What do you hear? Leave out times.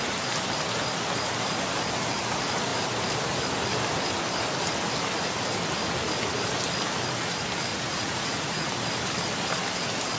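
Steady, even hiss with no distinct events, carrying a faint, high, evenly repeating tone throughout.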